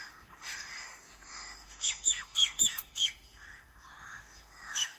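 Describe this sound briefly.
Birds chirping and calling outdoors.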